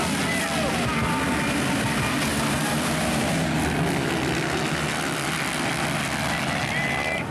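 A pack of motocross bikes' engines running together at a race start, as one dense, steady engine noise.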